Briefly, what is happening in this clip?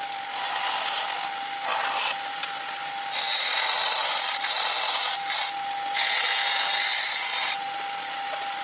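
Hand gouge cutting a spinning wood blank on a wood lathe: a continuous hissing scrape of wood being shaved away, broken by short breaks where the tool lifts off.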